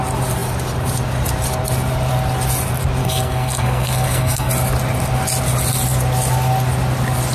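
Dogs rummaging through dry fallen leaves and brush, with scattered crackles and snaps of leaves and twigs, the sharpest a little past the middle. A steady low hum runs underneath.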